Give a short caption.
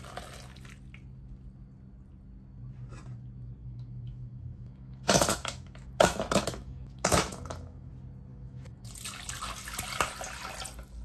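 Cooking sounds at a gas stove over a steady low hum. Loud metal knocks come first.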